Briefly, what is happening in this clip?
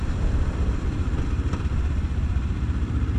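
Wind buffeting the microphone of a riding Kawasaki Ninja 300 sport bike, a steady low rumble with the engine's drone underneath as the bike slows down.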